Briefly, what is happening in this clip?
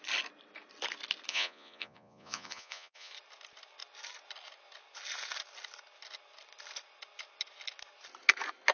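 Restocking handling sounds: plastic snack wrappers crinkling, and packets and other items tapping and clattering into clear plastic bins and a glass jar.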